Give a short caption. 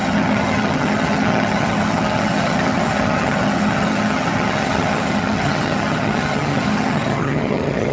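Heavy diesel engines of a Caterpillar D6H LGP crawler bulldozer and a tracked excavator working under load, a steady loud drone.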